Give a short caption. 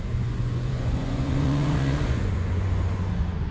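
A motor vehicle passing by.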